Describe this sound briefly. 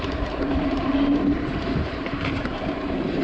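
Mountain bike rolling along a dry dirt singletrack: continuous tyre and wind noise on the camera, with a low hum that comes and goes and small clicks and rattles from the bike over bumps.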